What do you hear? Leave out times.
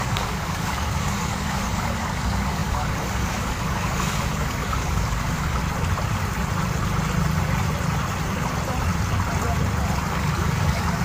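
Ditch water flowing steadily through a culvert, an even low trickling noise.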